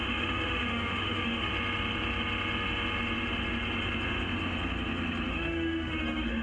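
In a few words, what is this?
gyrocopter engine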